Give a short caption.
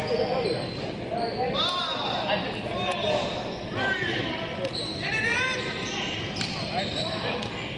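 Players shouting and calling out during a flag football play, echoing in a large indoor sports hall, with scattered short knocks and thuds.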